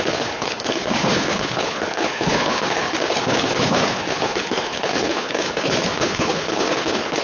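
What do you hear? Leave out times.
Fireworks display in a dense, unbroken barrage: rapid bangs and crackles overlapping one another without a pause, with a few brief steady high tones mixed in.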